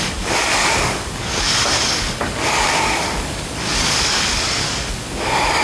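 A woman's audible breathing: a steady run of slow inhales and exhales, each a soft rush of air about a second long with short pauses between.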